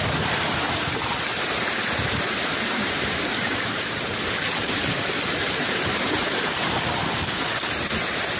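Wind buffeting the microphone over sea waves washing against breakwater rocks, with a few light ticks near the end.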